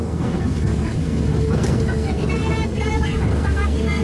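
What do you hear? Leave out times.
John Deere crawler excavator's diesel engine running steadily as it works, with a few sharp knocks.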